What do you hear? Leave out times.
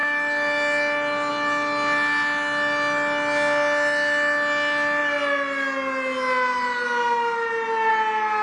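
Federal Signal 3T22 three-tone outdoor warning siren on a test run.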